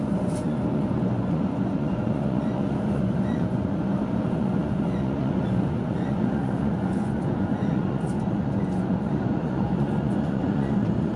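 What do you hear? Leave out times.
Cabin running noise of a 500 series Shinkansen travelling at speed through a tunnel: a loud, steady rumble.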